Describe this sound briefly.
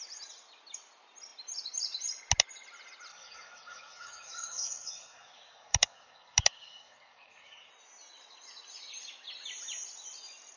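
Birds chirping and singing in repeated bouts of high trills and short whistles. Three sharp clicks stand out.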